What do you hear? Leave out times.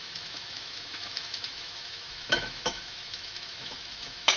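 Breaded calamari rings frying in hot oil in a nonstick pan.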